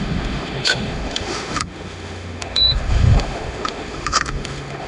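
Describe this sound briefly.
Electric trolling motor running with a low steady hum.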